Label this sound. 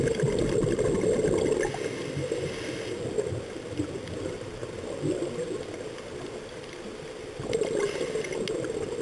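scuba bubbles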